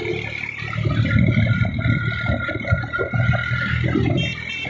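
Tractor diesel engine running as the tractor drives along a road, with a loose rattle and an uneven low rumble of wind on the microphone.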